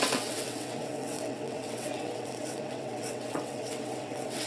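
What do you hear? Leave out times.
Corded electric hair clipper with a one-and-a-half guard running with a steady buzzing hum as it is worked over a toddler's head.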